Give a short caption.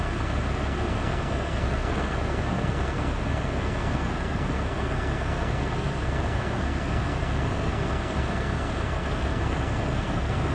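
Helicopter in steady cruising flight, heard from inside the cabin: a constant loud drone of rotor and engine with two steady high whining tones above it.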